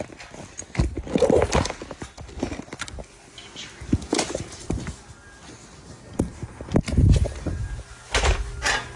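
Footsteps and handling noise, with scattered knocks and thumps; two sharp knocks a little past the middle are the loudest.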